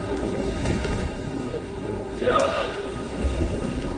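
Many voices talking at once in a large hall. About two and a half seconds in, one voice gives a loud, rising shout.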